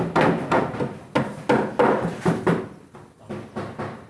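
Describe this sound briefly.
Hammer blows knocking nails into plywood mounting boards.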